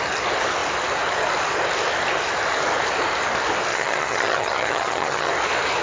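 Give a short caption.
Shallow river flowing: a steady, even rush of water.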